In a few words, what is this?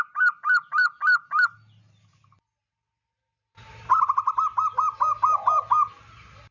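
zebra dove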